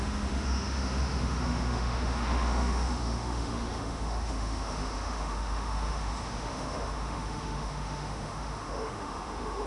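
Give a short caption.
Street traffic ambience picked up by an action camera's microphone.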